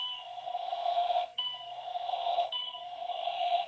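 Otis Gen2 traction elevator car travelling upward: a steady rushing running sound that dips and starts again about every second and a quarter, once for each floor passed, each time with a short high tone.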